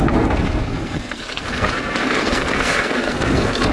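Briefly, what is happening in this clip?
Wind rushing over the microphone of a camera on a moving mountain bike, with the rumble of the bike over the trail and a few short knocks.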